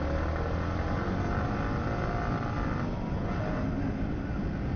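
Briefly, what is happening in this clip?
Yamaha MT-15's 155 cc single-cylinder engine running while the motorcycle is ridden in traffic, its pitch rising and falling with the throttle.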